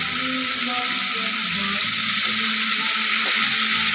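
Hot wok of sautéed aromatics sizzling steadily as vinegar is poured in from a jug.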